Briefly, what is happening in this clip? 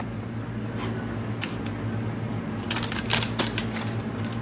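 Light rustling and handling noises close to the microphone as someone moves about right beside it. There are scattered clicks and scrapes.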